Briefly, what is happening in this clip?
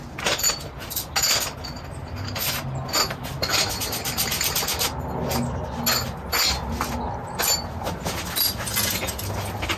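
Scattered metal clinks and knocks from a BMX bike being handled during a tune-up: its wheel and chain moved by hand.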